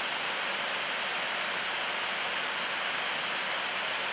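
Steady rushing noise of air flowing over an Airbus A320's flight deck in flight, even and unbroken.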